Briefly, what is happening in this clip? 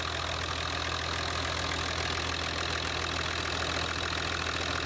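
Land Rover 2.7 TDV6 V6 turbodiesel idling steadily, running on cleaning fluid fed by an injector-cleaning machine.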